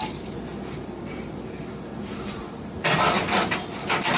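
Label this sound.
water tap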